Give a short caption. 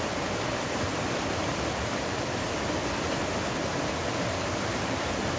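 Steady rush of water in a small mountain river.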